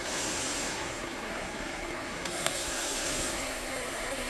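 TIG welding arc on steel tubing, hissing steadily, with a sharper, higher hiss swelling about every two seconds.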